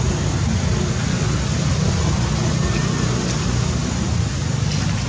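Steady outdoor background noise: a low rumble under an even hiss, with no distinct animal calls.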